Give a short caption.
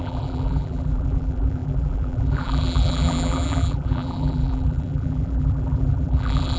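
A young woman snoring in her sleep.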